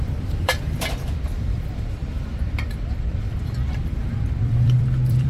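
Plates and utensils clinking sharply, twice about half a second in and once more later, over a steady low rumble that swells into a low hum near the end.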